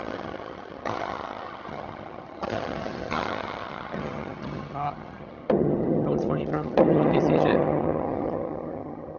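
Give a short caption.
Hardball handball being struck by hand and smacking off the concrete walls of an indoor court, each hit ringing out in the hall's long echo.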